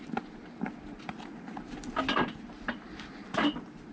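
Hand-stitching a leather boot welt: light handling ticks, then a short scratchy sound about two seconds in and a sharper, louder one about three and a half seconds in, as the thread is pulled tight through the leather.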